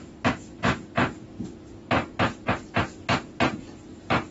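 Chalk tapping and scraping on a chalkboard as Chinese characters are written stroke by stroke: faint short clicks, about three a second.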